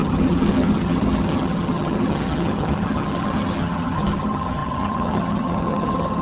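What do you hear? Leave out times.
Boat's outboard motor idling steadily: an even low hum with a fainter higher whine over it.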